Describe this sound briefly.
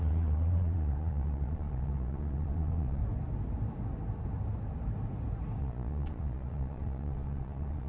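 Steady low rumble inside the cabin of a 2022 Chevrolet Tahoe RST driving at cruising speed.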